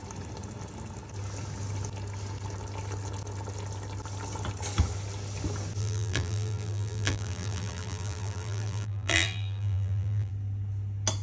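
A wooden spoon stirring chicken masala and chopped herbs in a steel pot, with a steady hiss and a few sharp knocks of the spoon against the pot, over a steady low hum. Near the end, two sharper clatters of steel cookware.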